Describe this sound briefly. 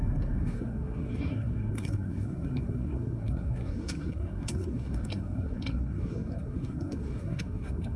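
Close-up wet chewing of a bite of chicken pesto pita wrap.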